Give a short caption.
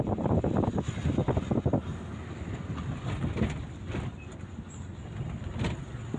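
Wind rumbling and buffeting on the microphone of a fast-moving camera, mixed with low road noise.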